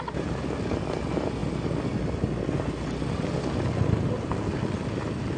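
Motorcycle running steadily while riding along a dirt road, with heavy wind noise on the microphone.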